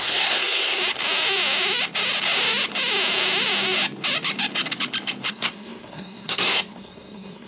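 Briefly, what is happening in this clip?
High-voltage arc from a flyback transformer crackling and buzzing, over a steady high-pitched whine.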